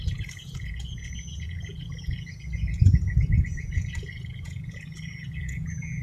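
Continuous high-pitched chirping and trilling from small animals, over a steady low rumble, with a few soft knocks about two and a half seconds in.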